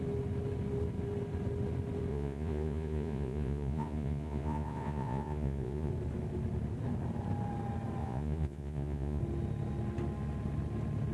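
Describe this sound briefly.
MCW Metrobus's Cummins diesel engine pulling steadily on the road, heard on board, with a steady whine over the engine note.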